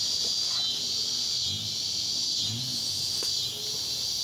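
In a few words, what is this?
insects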